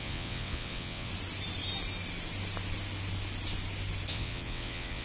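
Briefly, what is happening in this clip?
Steady high-pitched insect drone, like a cicada or cricket, with a few faint chirps and light clicks against a low outdoor background.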